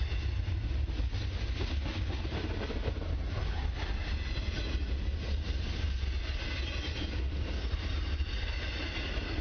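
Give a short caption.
A long intermodal freight train's well cars rolling steadily past: a continuous deep rumble of steel wheels on rail, with irregular clicks and a faint high metallic ringing from the wheels.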